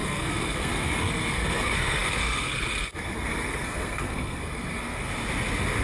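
Steady rush of wind and aircraft engine noise in a skydiving jump plane's cabin with the door open, buffeting the microphone; it breaks off for an instant about three seconds in.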